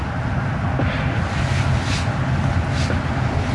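Steady low hum of a stationary electric car's cabin, with a few faint taps of a fingertip on the touchscreen.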